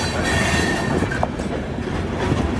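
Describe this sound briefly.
Freight cars of a mixed freight train rolling past close by, wheels clattering steadily over the rail, with brief high-pitched wheel squeals now and then.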